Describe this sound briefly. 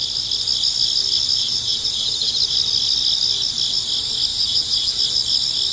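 Summer insect chorus: several insects trilling at once, each a steady pulsing trill at its own high pitch, overlapping without a break.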